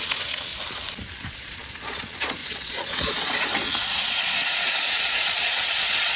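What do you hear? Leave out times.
Steaks sizzling over campfire coals.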